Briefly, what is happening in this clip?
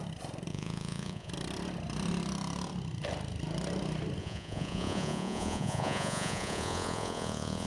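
Small dirt bike's engine running at low speed, revving up and falling back again and again as the throttle is blipped.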